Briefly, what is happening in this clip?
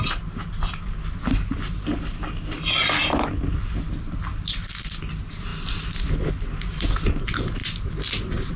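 Close-up chewing and crunching of food, with scattered mouth smacks and a metal spoon clinking and scraping on a steel plate.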